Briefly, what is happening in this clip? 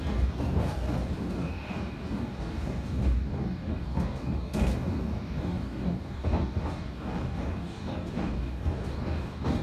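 London Underground train running between stations, heard from inside the carriage: a steady low rumble with scattered clicks and knocks from the wheels over the rails.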